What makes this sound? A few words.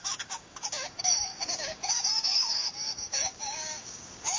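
baby cry recording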